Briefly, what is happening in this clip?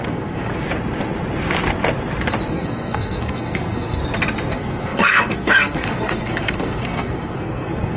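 Charcoal briquettes being picked out of their bag with metal tongs and dropped into a small cast iron tabletop charcoal grill.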